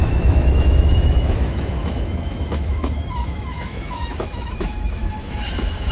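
Passenger train hauled by a diesel locomotive rolling along the track: a heavy low rumble with a thin, high wheel squeal and scattered clanks from the wheels and couplings. It grows louder again near the end.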